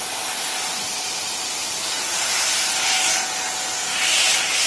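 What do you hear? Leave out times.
Vacuum cleaner running steadily with a high motor whine.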